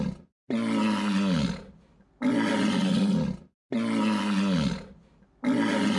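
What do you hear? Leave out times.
Lion roaring bout: about six long, deep roars, each falling in pitch.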